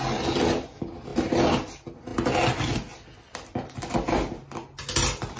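A cardboard shipping box being opened and its packing material handled: irregular rustling and scraping, with a few sharp cracks near the end.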